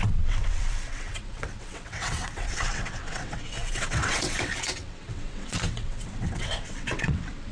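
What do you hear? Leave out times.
Hands opening a sealed trading card box: tearing, cardboard scraping and rustling, and a foam insert being lifted out.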